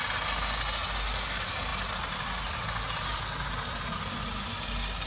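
Toy remote-control rock-crawler car's small electric motor and gears whining steadily as it drives across sandy ground.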